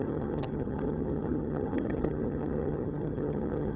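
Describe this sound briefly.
Steady wind and road noise from a road bicycle ridden fast in a group, air rushing over the bike-mounted camera's microphone along with tyre noise on asphalt. A few sharp clicks or knocks stand out.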